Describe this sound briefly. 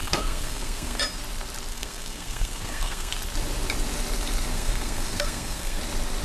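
Breaded mashed-potato balls deep-frying in very hot oil in a stainless steel skillet: a steady, busy sizzle with scattered sharp crackles and pops.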